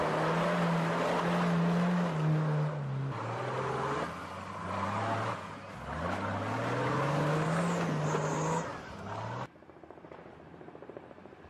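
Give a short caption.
4x4 SUV engine revving up and down repeatedly under load, with heavy noise from tyres and churned ground.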